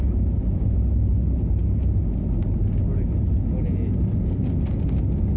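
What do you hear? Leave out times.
Airbus A320-family jet airliner's engines at takeoff power heard from inside the cabin: a loud, steady, deep rumble through the takeoff roll.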